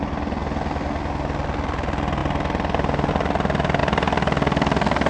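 AS355F2 Twin Squirrel helicopter with its twin turbines and rotor beating in low flight close by. The rotor beat grows steadily louder as it comes nearer.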